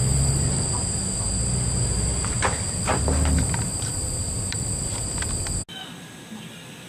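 Crickets trilling in a steady high tone, with a few light knocks of handling. About five and a half seconds in, the sound cuts off abruptly to a much quieter outdoor background.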